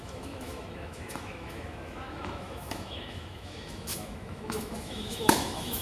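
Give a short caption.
Tennis ball being hit back and forth with rackets on an outdoor hard court.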